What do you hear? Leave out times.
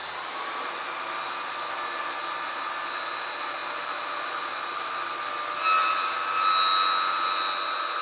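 Bridgeport mill head spindle driving a Woodruff cutter through UHMW plastic: a steady machine whine with several high tones over the noise of the cut.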